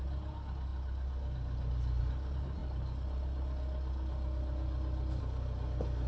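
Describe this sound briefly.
Steady low drone of an idling engine.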